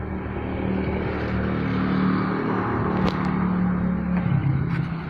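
A motor vehicle's engine passing by, growing louder to a peak around the middle and then fading. A single sharp click sounds just after the middle.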